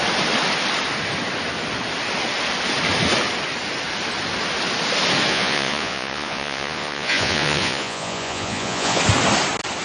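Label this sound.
lake waves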